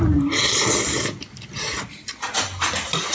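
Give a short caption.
Two metal forks clinking and scraping against a ceramic bowl while tossing spaghetti and macaroni in meat sauce.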